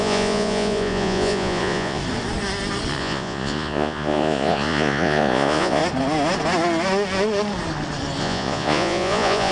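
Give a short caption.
Motocross bike engine heard close up from on board, revving hard and falling back repeatedly.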